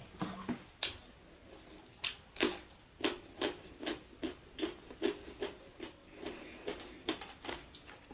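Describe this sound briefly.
Close eating sounds: chewing and crunching of noodles and raw carrot slices, with many small sharp clicks and mouth smacks.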